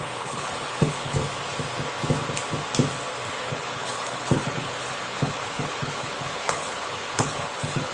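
A spatula stirring and folding a wet vegetable-and-shrimp batter in a stainless steel bowl: irregular soft squelches and knocks, about one or two a second, over a steady hiss.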